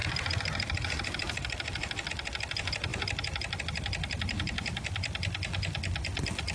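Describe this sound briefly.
Wiggers STIWI 2 Stirling hot-air engine running steadily: rapid, even mechanical ticking from its piston, crank and linkage as the flywheel turns, over a low hum.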